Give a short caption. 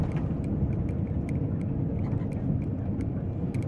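Dump truck's diesel engine running with road noise, heard from inside the cab.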